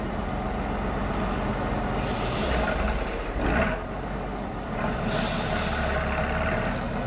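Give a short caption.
Diesel engine of an eight-wheeled Tatra 813 trial truck running under load as it crawls up a steep dirt slope.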